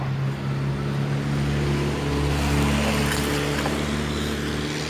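Steady low motor hum with a constant pitch, a little louder in the middle, and a single sharp click about three seconds in.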